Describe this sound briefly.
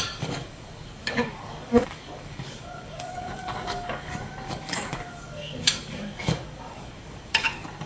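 A metal spoon scraping and clicking against an aluminium multi-cup cake mould as cooked cakes are prised out one by one, in short scattered clicks.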